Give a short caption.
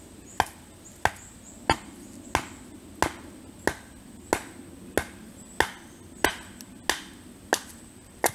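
Schrade SCHF-37 knife being batoned down through a short log round.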